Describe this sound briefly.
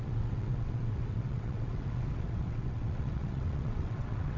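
Scania truck cruising at highway speed: a steady low engine drone with even tyre and road noise.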